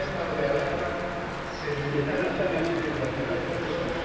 On the very first day of enforced confinement, police cars towing PA systems circulated around Spanish cities, booming out a prerecorded message announcing the lockdown. It sounded rather ominous, particularly to those of us who had recently watched the "Chernobyl" series.
It caught me rather unprepared - I had to rush out to the balcony, recorder in hand, and set levels and ride gain as I went. Thus the technical issues with the recording. Still, it was as good as a run-and-gun recording could go, and, listening back, it does seem to irradiate that sense of shock of the first days of the quarantine.
Burgos, Castilla y León, España, 16 March 2020, 20:45